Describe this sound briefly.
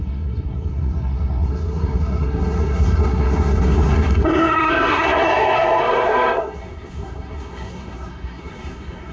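Norfolk Southern diesel locomotive approaching with a low rumble that grows louder.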